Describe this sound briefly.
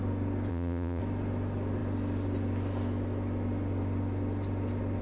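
Grooming scissors snipping a small dog's face hair in short runs of quick snips, over a loud, steady machine hum.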